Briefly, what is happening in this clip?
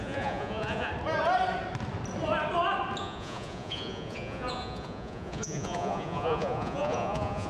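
Basketball being dribbled and bounced on a sports-hall court, with players' voices calling out in the echoing hall.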